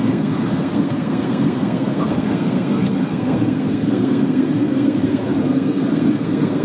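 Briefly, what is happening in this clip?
San Francisco cable car in motion: a loud, steady rumble and whir of the car running on its rails and the cable moving in the street slot beneath, broken by a few sharp clanks.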